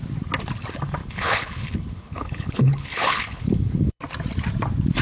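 Water being bailed out of a shallow muddy pool with a plastic bucket: a splash about every two seconds as each scoop is flung out, with sloshing between. There is a dull thump about two and a half seconds in.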